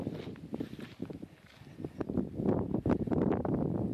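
Footsteps crunching and brushing through dry grass and sagebrush: an irregular run of rustles and crackles that grows louder about halfway through.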